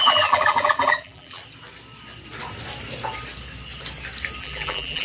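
Domestic turkey gobbling once: a rapid rattling call of about a second and a half at the start, followed by only a faint background.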